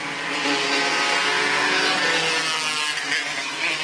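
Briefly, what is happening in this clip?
Several racing go-kart engines at full throttle as the karts lap the circuit, their overlapping engine notes rising and falling in pitch as they accelerate, brake and pass by.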